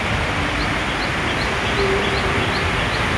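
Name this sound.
rain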